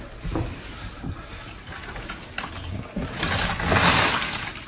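Cloth towel rubbing over a wet countertop to wipe up spilled water, a swishing rub about three seconds in that is the loudest sound. A few light knocks come before it.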